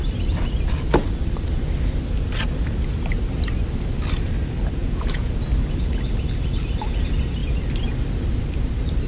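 Kayak paddling: paddle strokes dripping and splashing, with sharp knocks of the paddle against the kayak (the loudest a little after a second in), over a steady low rumble. Faint, rapid high chirping calls come in twice in the background.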